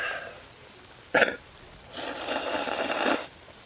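A person eating ramen noodles: a short slurp at the start, a sharp click a little over a second in, then a long slurp of noodles and broth lasting about a second.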